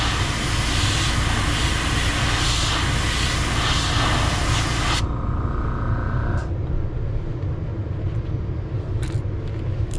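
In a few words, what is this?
airbrush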